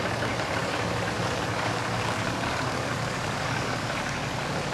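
Heavy-duty dually pickup truck's engine running steadily.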